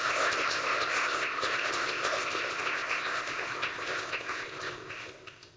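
Audience applauding, many hands clapping together, the applause fading away near the end.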